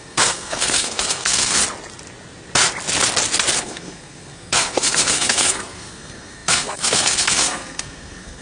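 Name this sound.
gunfire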